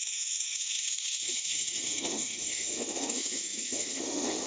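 Traíra pieces frying in hot oil in a skillet, a steady sizzling hiss. From about one and a half seconds in, oil poured into the pan from a bottle adds an uneven gushing sound over the sizzle.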